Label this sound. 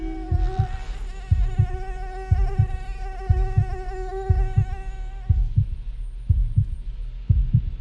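heartbeat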